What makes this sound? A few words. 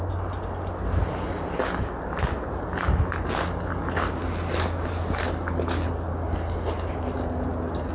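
footsteps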